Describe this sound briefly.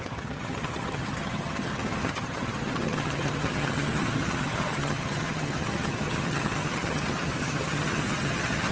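Steady rain falling, with the low hum of idling traffic engines underneath.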